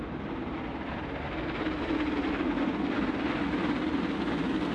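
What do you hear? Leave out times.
Mainline steam train approaching.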